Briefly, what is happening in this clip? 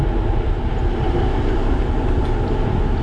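Steady rumble of wind buffeting the microphone of a bicycle-mounted action camera as the bike rolls along a paved street, with tyre and road noise and a few light clicks. Late on, a brief hiss swells and fades.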